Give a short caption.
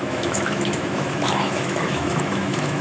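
Dachshund gnawing and chewing a snack held between its paws: irregular crunches and sharp clicks of its teeth, over a steady low hum.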